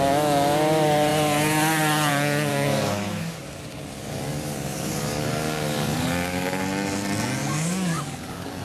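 Several Mobylette mopeds' small two-stroke engines racing at high revs, their pitches overlapping. The sound drops about three and a half seconds in, and a moped passes near the end with its pitch rising and then falling.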